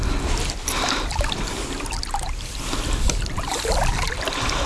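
Small splashes and trickling water as a hooked asp is held and unhooked at the waterline against an inflatable boat, with scattered light clicks and a low rumble underneath.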